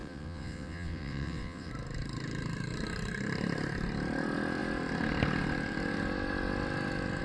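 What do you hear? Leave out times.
Dirt bike engines revving up and down as they ride a rough trail, their pitch rising and falling.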